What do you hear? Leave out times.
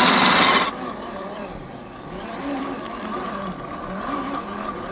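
Electric drivetrain whine of a 1/10 scale RC crawler's brushed 540 27T motor and gears, its pitch rising and falling with the throttle.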